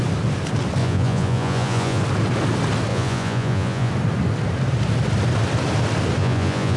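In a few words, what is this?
wind and surf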